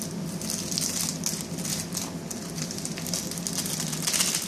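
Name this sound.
plastic bag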